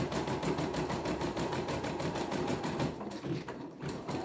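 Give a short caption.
CNY computerized embroidery machine stitching a test design, its needle running in a fast, even stream of strokes over a steady motor tone.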